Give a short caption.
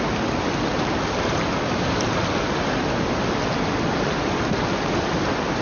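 Steady rush of the River Aire in flood, fast-moving floodwater running high.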